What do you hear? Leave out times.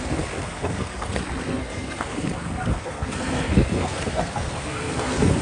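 Wind buffeting the microphone.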